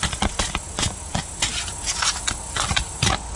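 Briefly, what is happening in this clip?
A tarot deck being shuffled by hand.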